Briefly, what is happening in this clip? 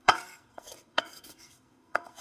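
Wooden spoon scraping and tapping inside a stainless steel saucepan, scooping out cooked, drained barley flakes in short irregular strokes.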